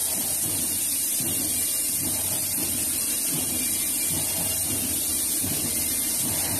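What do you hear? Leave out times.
Marching band drums playing a beat, loud and heavy on the low end. The sound is overloaded and blurred, so the hits run together into a rumble.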